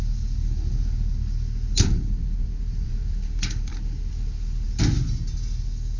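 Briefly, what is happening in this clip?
Steady low rumble of the truck's 6.0L V8 idling.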